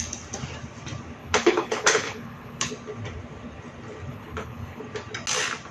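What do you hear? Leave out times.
Plastic motorcycle side cover panel being handled and pressed into its clips by hand: irregular sharp clicks and knocks of plastic, some in quick clusters, with gaps between.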